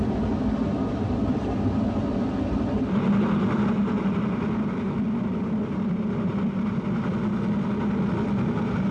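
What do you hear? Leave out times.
Steam logging locomotive working hard up a steep grade with a train.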